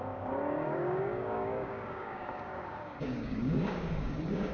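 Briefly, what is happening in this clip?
Stage 2-tuned BMW M5 F90's twin-turbo 4.4-litre V8 exhaust revving and accelerating hard, the pitch climbing and dropping back at each gear change.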